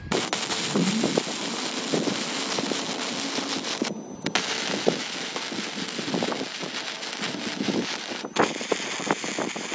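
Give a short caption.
Electric arc welding: steel brackets being welded onto a steel tube frame.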